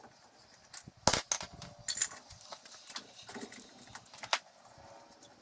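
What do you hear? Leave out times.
Hand tools clinking and clanking on a pickup's rear wheel and the concrete while the wheel is readied for loosening its lug nuts. There are a few sharp metallic knocks.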